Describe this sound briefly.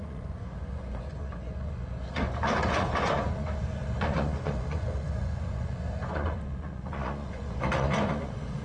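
Tracked excavator's diesel engine running steadily under load while its steel bucket scrapes and drags across dirt and brush.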